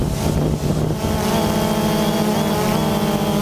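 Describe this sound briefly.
Quadcopter drone's motors and propellers buzzing, heard from a camera mounted on the drone, with wind noise on the microphone.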